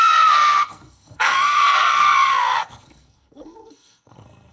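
Pug screaming in protest at having its nails clipped: two long, high-pitched wails, the first cutting off just under a second in and the second lasting about a second and a half, then only a few faint soft sounds.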